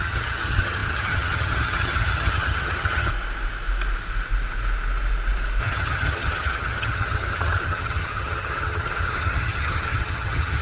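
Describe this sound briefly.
Wind rushing over a helmet-mounted camera's microphone, with a low rumble, mixed with the steady hiss of drift trike wheels rolling and sliding on asphalt during a fast downhill run.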